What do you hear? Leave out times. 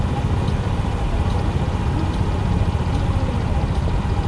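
Small motorcycle's engine running at low speed just ahead, over a steady low rumble of wind and road noise from a moving bicycle.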